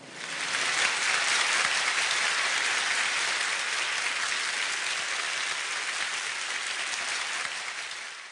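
Audience applauding, swelling up about half a second in, holding steady, then fading and cutting off abruptly just before the end.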